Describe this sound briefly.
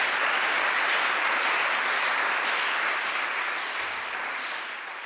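Audience applauding.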